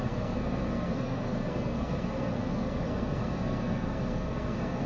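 Car idling while stopped: a steady, low, even rumble heard from inside the cabin.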